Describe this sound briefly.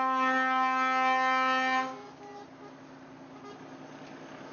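Truck air horn blowing in steady single-pitch blasts.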